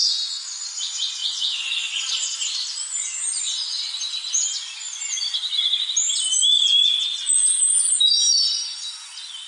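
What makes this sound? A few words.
songbirds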